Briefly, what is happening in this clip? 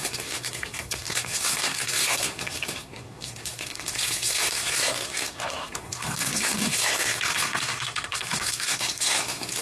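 Foil trading-card pack wrappers crinkling and tearing as packs are ripped open and handled. The rustling comes in irregular clusters of crackles with short pauses between them.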